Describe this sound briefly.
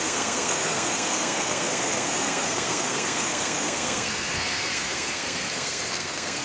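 Steady rain falling on wet stone paving, a constant hiss.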